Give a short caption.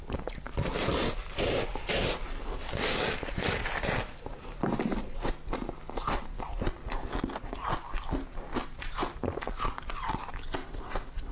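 Foam ice being bitten and chewed: a steady run of crisp crunching and crackling bites, with louder clusters of crunches now and then.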